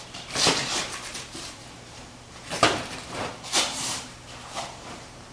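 Sharp swishes and snaps of a karate gi as Naihanchi kata strikes and blocks are thrown, with bare feet shifting on the mat; about five such sounds, under a low steady hum.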